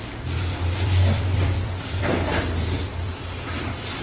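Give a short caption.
A plastic hand shower and its hose being handled and fitted to a chrome wall valve: a few scattered knocks and clicks of plastic against the fittings and tile.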